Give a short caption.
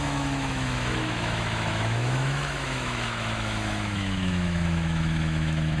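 Rotax 582 two-stroke twin engine and propeller of an Avid Flyer light aircraft running at low power while it taxis on grass.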